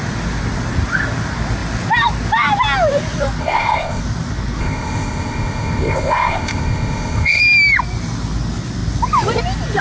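Children's voices calling and chattering at a distance, with one loud, high-pitched held squeal about three-quarters of the way through, over a steady low rumble.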